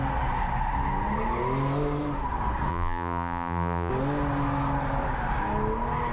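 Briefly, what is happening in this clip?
BMW E46's petrol engine revving up and down over and over in first gear while the rear tyres squeal without a break, heard from inside the cabin. The rear differential is welded, so both rear wheels spin together and hold the skid.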